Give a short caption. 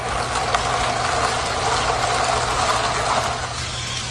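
LEGO electric train running on plastic track.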